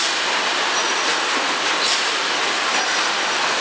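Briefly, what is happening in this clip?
Automatic detergent packaging machinery running.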